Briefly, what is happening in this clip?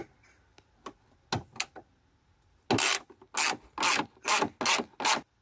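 Socket ratchet on a 10 mm socket and extension bar, swung back and forth to undo a battery-tray bolt.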